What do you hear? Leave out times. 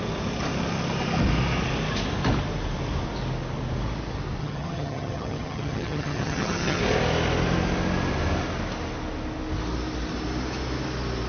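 Articulated electric trolleybuses passing along city streets over steady traffic noise.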